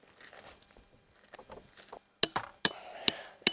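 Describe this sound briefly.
A metal tent stake being hammered into gravel.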